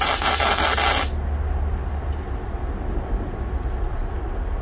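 Electric arc welding a short tack on a steel frame: a loud crackling, hissing burst lasting just over a second at the start. A steady low hum runs underneath.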